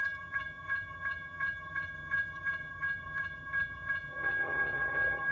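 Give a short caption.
Grade-crossing warning bell ringing steadily with rapid, even strokes over the low rumble of an approaching BNSF diesel freight locomotive.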